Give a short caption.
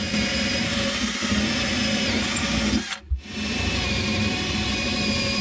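Electric drill boring bolt holes through a stainless chain plate's holes into a sailboat's deck, running with a steady whine in long stretches and stopping briefly a few times.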